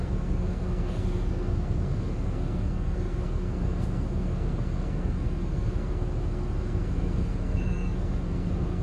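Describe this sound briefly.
Steady low drone of ship's machinery running, an even hum that holds without change.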